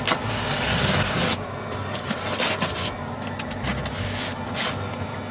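Knife blade scraping and slicing along packing tape on a cardboard box. One long rasping stroke comes about half a second in, then shorter intermittent scrapes.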